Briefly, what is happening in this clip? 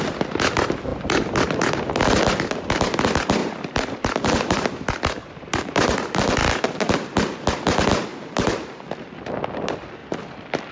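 Evolution Fireworks Dragon Box 3, a 100-shot compound fireworks cake, firing in quick succession.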